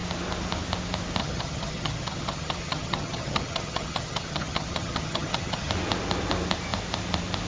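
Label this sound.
cat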